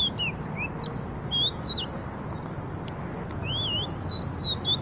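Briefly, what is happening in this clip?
Oriental magpie-robin singing.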